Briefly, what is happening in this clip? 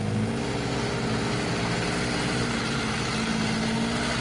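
Small 4x4 off-roader's engine running at low revs as it crawls over rough, muddy ground, growing steadily louder as it approaches.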